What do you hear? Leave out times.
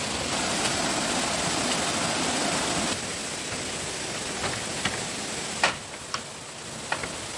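Outdoor ambience.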